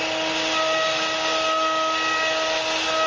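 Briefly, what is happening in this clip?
CNC router spindle running at high speed with its bit cutting a relief pattern into a wooden board: a steady hiss of cutting under a constant hum.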